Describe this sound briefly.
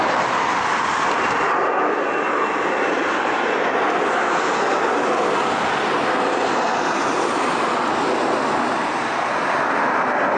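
Jet airliner departure noise: a Boeing 737's engines at climb thrust overhead.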